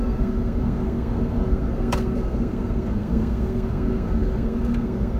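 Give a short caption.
Steady engine and airflow noise inside the cabin of an Airbus A321neo airliner: a constant rumble with a steady hum that neither rises nor falls.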